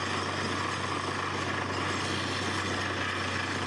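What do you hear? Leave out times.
Truck-mounted borewell drilling rig running steadily as its drill rod bores into the ground: a loud, constant engine hum under dense mechanical noise.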